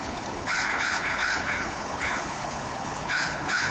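Harsh bird calls outdoors. There are three in quick succession about a second in, a fainter one a second later, and two more near the end.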